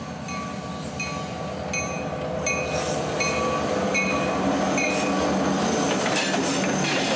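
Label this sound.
freight train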